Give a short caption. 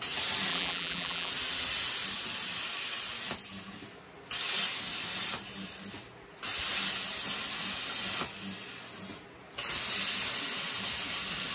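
CNC plasma torch cutting metal: a loud steady hiss from the arc.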